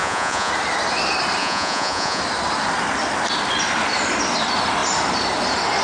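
Steady outdoor background noise with small birds calling faintly, a run of short high notes in the second half.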